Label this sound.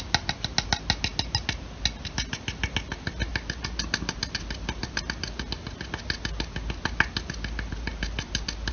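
paintbrush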